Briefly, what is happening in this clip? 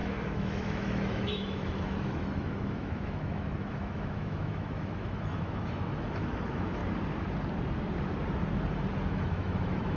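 Road traffic on a busy city street: a steady rumble of car engines and tyres, with vehicles passing close and swelling and fading several times.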